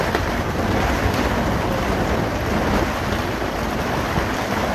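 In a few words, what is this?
rain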